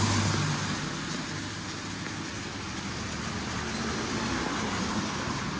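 Steady motor-vehicle road noise, an even rushing sound, with a low engine hum that fades out within the first second.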